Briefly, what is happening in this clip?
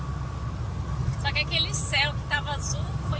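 Inside a motorhome's cab while driving: steady low engine and road rumble.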